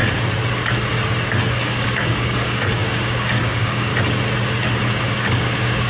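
Epson P405 DTF printer running a print job: evenly spaced light clicks about every two-thirds of a second from its mechanism as it works pass by pass, over a steady low hum.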